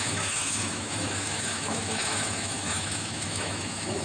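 Folded tortilla wrap sizzling softly on a hot ridged grill pan, with a few faint light clicks.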